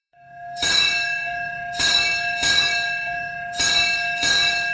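A large bell ringing, about five strikes starting almost a second in, in uneven pairs, each stroke still ringing as the next one lands.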